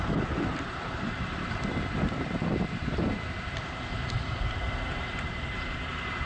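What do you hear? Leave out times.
Diesel engine of a Tadano 50-ton mobile crane running steadily while it holds a load on its hook, a low rumble with a thin steady whine above it.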